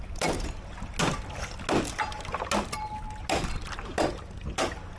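Machete chopping into bamboo: seven sharp strikes at a steady pace, about one every three quarters of a second.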